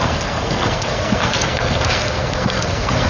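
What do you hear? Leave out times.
Hoofbeats of a ridden horse moving on sand footing, heard as scattered soft ticks.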